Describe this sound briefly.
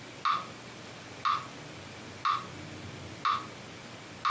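Metronome ticking at 60 beats per minute.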